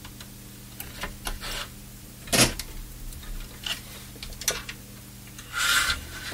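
A few small sharp clicks and taps of plastic as a dryer controller circuit board is pressed and worked against the clips of its plastic housing, with a short scrape about five and a half seconds in. A faint steady low hum lies underneath.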